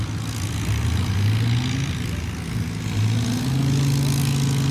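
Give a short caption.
Antique tractor engine running under load while pulling a sled at a tractor pull, its pitch rising and falling.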